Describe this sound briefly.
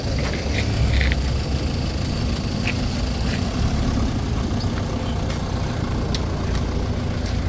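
Steady low rumble of open-air fairground ambience, with a few faint clicks scattered through it.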